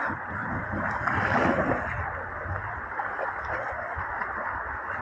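Shallow river water running over stones, with a dog splashing as it wades through, the splashing loudest about one and a half seconds in.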